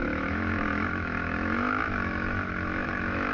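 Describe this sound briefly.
Yamaha dirt bike engine being ridden along a trail, its pitch rising and falling over and over as the throttle opens and closes and the gears change.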